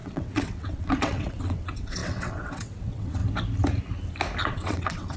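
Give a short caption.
Close-up chewing and mouth sounds of a person eating rice and chicken wings with sambal, with frequent short crunches and clicks.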